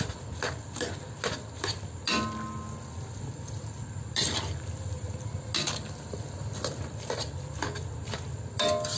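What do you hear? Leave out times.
A spatula stirring and tossing sotanghon glass noodles with vegetables in a pan.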